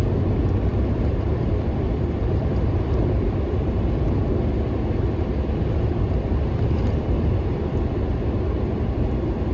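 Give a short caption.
Steady low rumble of a car driving along an open road, heard from inside the cabin.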